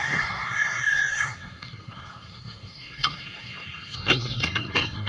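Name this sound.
rooster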